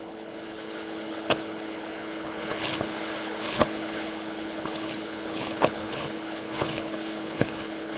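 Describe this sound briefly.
Vacuum cleaner running, its hose nozzle sucking up a pile of small hard debris from carpet: a steady motor hum under frequent crunching clicks and rattles as bits shoot up the hose.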